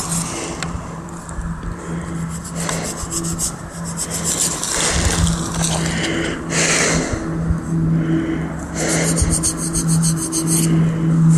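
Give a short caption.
Fingers rubbing dirt off a small dug-up metal relic, in several short spells of scratchy rubbing, over a steady low hum.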